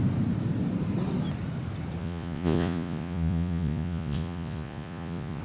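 Open-air ambience: a low, uneven rumble with scattered short, high chirps. A single sharp knock comes about two and a half seconds in.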